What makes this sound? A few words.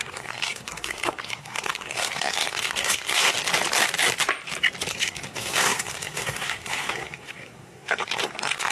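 plastic packaging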